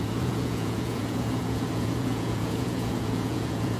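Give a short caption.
Steady low mechanical hum with a faint hiss, like a fan or motor running.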